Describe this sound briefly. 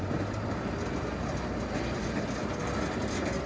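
Tractor engine idling steadily.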